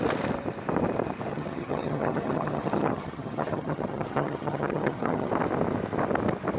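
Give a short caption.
Wind rushing over the microphone of a moving two-wheeler, with its engine running underneath in a loud, steady rush.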